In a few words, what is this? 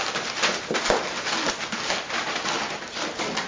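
puppies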